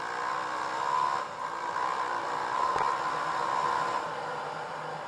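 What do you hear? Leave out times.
Dirt bike engine under way on a sandy trail, revving up and easing off several times with quieter stretches between surges.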